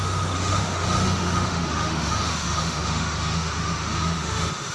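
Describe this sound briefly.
Tractor engine running steadily in the distance, with a steady whine above its hum.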